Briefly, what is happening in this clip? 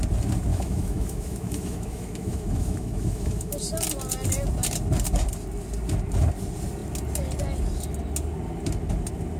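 Car engine and road noise heard from inside the cabin while driving.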